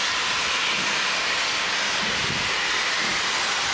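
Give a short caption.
LMS Black Five steam locomotives letting off a loud, steady rush of steam.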